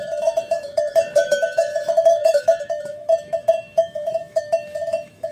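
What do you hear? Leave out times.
Cowbells on grazing cattle clanking continuously, a rapid ringing metallic jangle.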